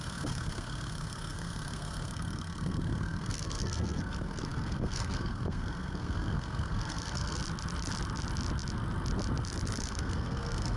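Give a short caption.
Wind rushing over the microphone of a camera riding on a moving bike: a steady low rumble with scattered small rattles and knocks from the mount and the road surface.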